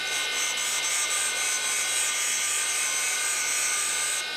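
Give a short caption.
Valve refacing machine: a few light clicks as the valve is set up.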